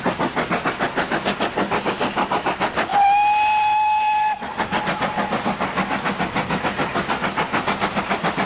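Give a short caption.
GWR 'Hall' class two-cylinder 4-6-0 steam locomotive working a passenger train, its exhaust beating in a rapid, even rhythm.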